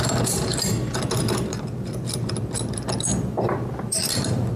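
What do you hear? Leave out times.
Combination wrenches clinking on the body bolts and nuts of a three-piece stainless steel ball valve as the four bolts are loosened and backed off, with nuts set down on a wooden bench. Scattered metallic clinks and ticks come in clusters.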